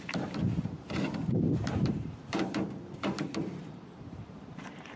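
Metal tongs clacking and scraping against a charcoal grill's steel grate while an oiled paper towel is wiped along the bars, in irregular sharp clicks.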